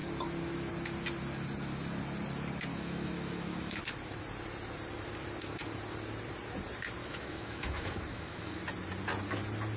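A steady high chorus of chirping crickets, broken by a handful of sharp snaps and clicks as broccoli florets are broken off the head by hand and dropped into a cooking pot.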